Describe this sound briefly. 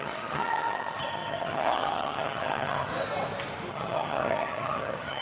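Indoor basketball gym ambience: indistinct chatter of players and basketballs bouncing on a hardwood court, all echoing in a large hall.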